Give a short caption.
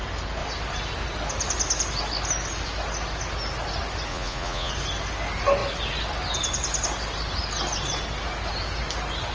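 Steady hiss of rain and a stream running over rocks, with songbirds calling throughout: scattered chirps and, standing out above them, a few short, rapid high trills.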